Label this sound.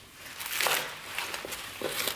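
knife chopping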